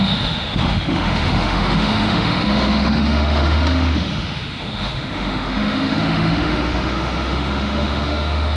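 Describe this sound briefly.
Medium-duty flatbed truck's engine running as the truck drives around and pulls away, its note climbing and dropping in steps as it goes through the gears.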